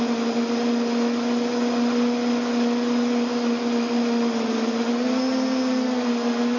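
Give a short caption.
Octocopter drone's electric motors and propellers humming steadily, picked up by its onboard camera.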